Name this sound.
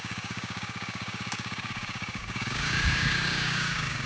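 motorcycle engine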